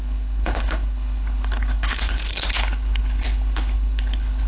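A page of a glossy CD lyric booklet being turned by hand: a few light ticks, then a crisp paper rustle about two seconds in, and one more tick a little later, over a steady low hum.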